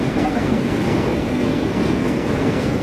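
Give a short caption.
New York City subway train heard from inside the car, running steadily on elevated track with a continuous rumble of wheels on rails.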